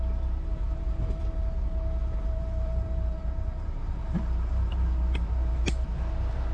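Inboard engine of a 1997 Albin 34 motor boat running steadily underway: a deep even rumble with a steady hum. A single sharp click about five and a half seconds in.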